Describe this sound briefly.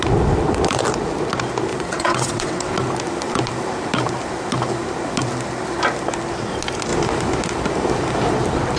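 Wood fire crackling in a small folding camp wood stove, with sharp irregular pops and snaps one or two at a time over a steady low hiss of the burn.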